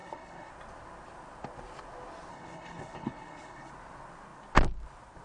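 Car door pulled shut with one heavy thump near the end, heard from inside the cabin. Before it come a few faint knocks as someone gets into the driver's seat.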